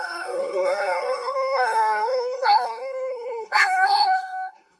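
Shiba Inu howling: one long drawn-out howl that breaks off about three and a half seconds in, then a shorter howl that rises and falls. Plucked ukulele notes sound underneath.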